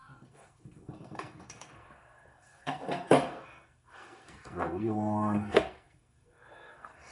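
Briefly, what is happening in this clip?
Small clicks and taps of little metal parts being handled at a workbench, as a wheel collar is fitted and its set screw worked with a small hand driver.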